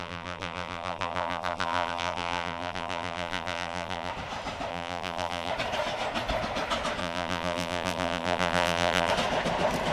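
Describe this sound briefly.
Steam train approaching, growing steadily louder throughout, with a fast, even beat.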